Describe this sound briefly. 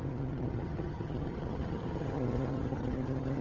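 Porsche 993 Turbo RUF THR's twin-turbocharged flat-six heard from the cockpit at track speed, over loud road and wind noise.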